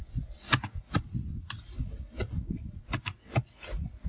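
Computer keyboard being typed on: a string of irregularly spaced key clicks as a line of code is entered.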